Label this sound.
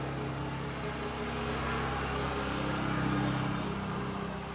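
vehicle engine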